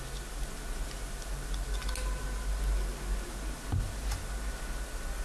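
A few sharp, light metallic clicks of tweezers and small brass lock pins being picked out of a pin-tumbler cylinder's plug, with a dull knock about three and a half seconds in.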